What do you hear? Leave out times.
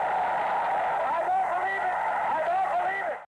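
Archival radio broadcast of a baseball game: a play-by-play announcer shouting excitedly over a cheering crowd, in the thin, narrow sound of an old radio recording with a steady low hum.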